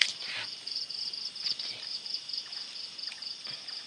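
Night insects chirping, a steady high-pitched pulsing trill. A sharp click sounds just after the start.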